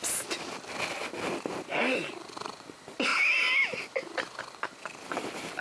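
A domestic cat under bedsheets gives one high, wavering meow about halfway through, amid the rustle of the sheets being moved.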